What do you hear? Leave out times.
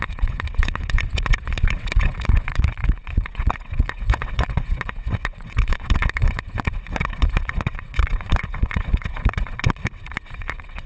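Quick, irregular knocks and rattles of a dog-chest-mounted GoPro Hero 2 jolting with each stride of the trotting dog, under a low rumble.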